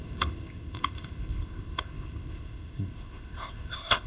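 A puppy chewing cooked vegetables, with about five sharp, crisp clicks of bites and mouth sounds spaced irregularly, the loudest near the end.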